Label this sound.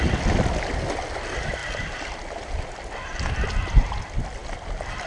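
wind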